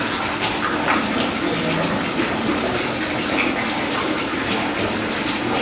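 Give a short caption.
Steady rush and splash of running water.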